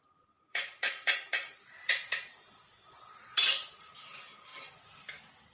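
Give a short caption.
Metal kitchenware knocking together as a steel strainer and pouring vessel are handled over a metal kadai: a quick run of about six clinks.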